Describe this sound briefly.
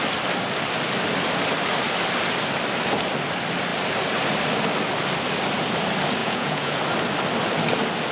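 Steady rush of water and spray from a speeding powerboat's hull and wake in choppy inlet water.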